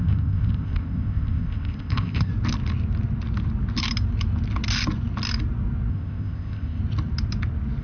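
Light metallic clicks and scrapes of a socket driver turning a brass fitting into a carburetor body, sharpest and most frequent about halfway through, over a steady low hum.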